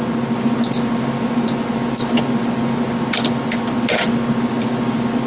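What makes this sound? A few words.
computer keyboard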